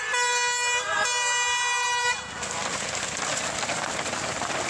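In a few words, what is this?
air horn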